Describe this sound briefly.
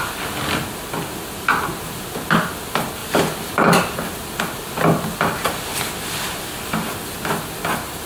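Irregular plastic clicks and knocks from a Toyota RAV4 door trim panel being worked loose by hand.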